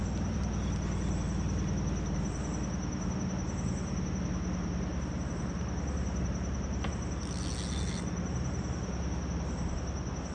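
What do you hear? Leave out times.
Insects trilling steadily in a fast, even pulse, over a steady low rumble. A few sharp knocks.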